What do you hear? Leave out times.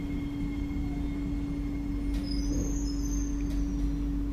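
C151B MRT train heard from inside the car while slowing into a station: a steady hum under the traction motors' high whine, which fades out.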